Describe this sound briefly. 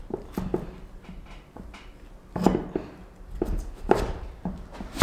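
A large kitchen knife forced down through a giant jicama on a wooden cutting board: a series of irregular heavy knocks as the blade and the root strike the board. The tough root takes a lot of force to split.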